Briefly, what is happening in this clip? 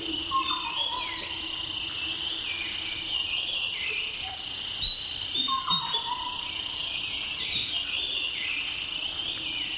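Birds chirping and twittering together.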